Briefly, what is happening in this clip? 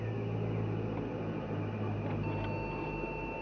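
An IBM 5150 PC at power-on.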